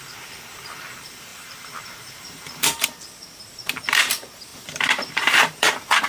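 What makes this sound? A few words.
cassette player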